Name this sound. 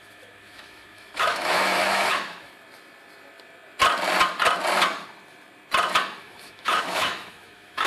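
sewing machine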